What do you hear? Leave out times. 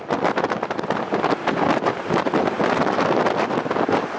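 Road traffic noise with voices in the background.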